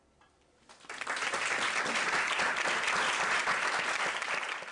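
Audience applauding, starting suddenly about a second in and cut off near the end.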